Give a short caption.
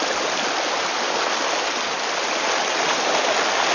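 Small rocky mountain stream rushing and splashing over boulders through riffles and pocket water.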